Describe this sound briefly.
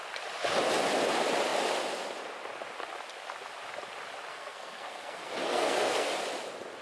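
Small waves breaking on a pebble beach.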